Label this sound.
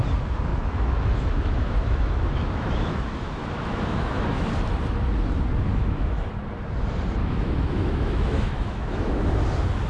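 wind noise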